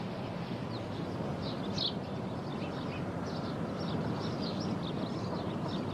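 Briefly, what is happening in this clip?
Birds singing, with short high chirps repeating throughout.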